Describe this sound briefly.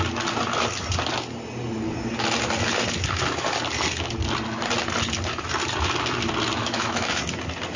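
Shark vacuum cleaner running over a carpet, its motor a steady hum while dry debris rattles and crackles up the nozzle into the clear bin.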